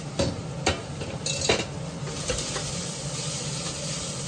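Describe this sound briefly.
Vegetables frying in ghee, sizzling steadily while being stirred.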